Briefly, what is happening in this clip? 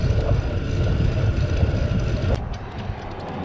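Wind buffeting the microphone of a bicycle-mounted camera and tyres rolling along.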